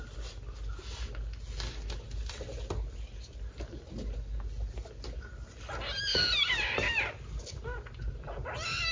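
Two high-pitched cries from a young animal. The first falls in pitch about five and a half seconds in, and a longer, warbling one follows about eight and a half seconds in, over faint rustling.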